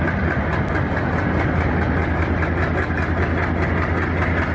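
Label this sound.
diesel locomotive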